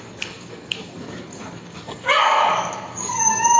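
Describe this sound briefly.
Dog whining and yelping.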